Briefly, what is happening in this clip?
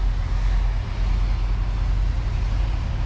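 Low, steady engine rumble.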